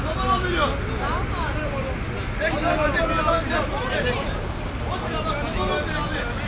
fish market near Galata bridge, Istanbul
walking through the small fish market near the Galata bridge
February 2010